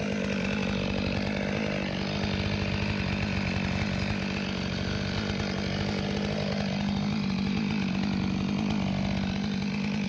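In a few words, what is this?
chainsaw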